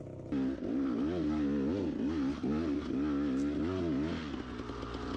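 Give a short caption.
Dirt bike engine being ridden, its revs rising and falling over and over with the throttle.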